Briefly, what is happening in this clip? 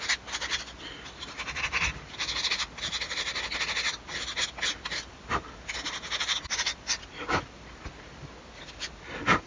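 Sandpaper rubbed by hand over a small carved wooden fishing-lure body: a faint, irregular scratching in many quick short strokes.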